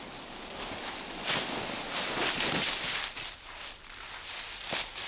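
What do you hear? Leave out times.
Footsteps crunching and rustling through dry fallen leaves on a forest floor: a handful of irregular steps.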